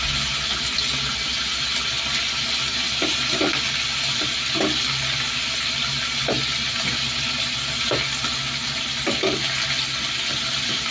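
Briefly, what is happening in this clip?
Chicken pieces sizzling steadily as they fry in a pan.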